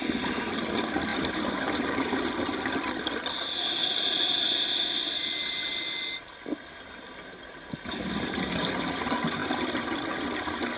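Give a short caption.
Scuba diver's breathing heard underwater. There are three breath cycles, each with a rumble of exhaled bubbles and a hiss from the regulator.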